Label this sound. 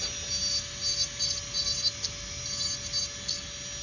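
rotary tool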